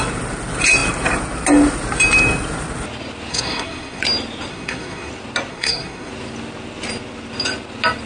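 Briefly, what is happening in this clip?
Steel slotted spatula clinking and tapping against a frying pan while fried soy tikkis are lifted out of the oil: scattered light clinks.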